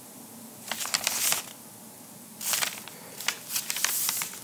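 Sheets of paper rustling as they are handled and leafed through, in a few short bursts.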